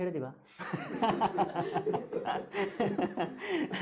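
A man chuckling and laughing while he talks, short bursts of laughter breaking up his words from about a second in.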